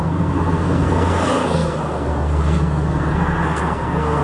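Highway traffic passing, heard from inside a stopped pickup truck's cab as a steady low rumble, with one passing vehicle's pitch falling about four seconds in.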